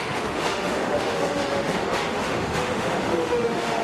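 New York City subway train pulling into a station and running along the platform. A steady rumble and faint whine are broken by wheels clicking over rail joints at a regular beat.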